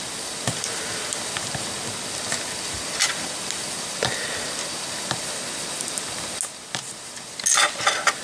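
Small plastic LEGO curved slope bricks clicking and tapping as they are handled, pressed together and set down on a tabletop: a dozen or so short, sharp, scattered clicks, with a quick cluster of clicks near the end.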